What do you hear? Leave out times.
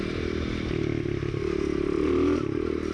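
A 125cc dirt bike engine being ridden, its pitch rising and falling as the throttle is opened and closed.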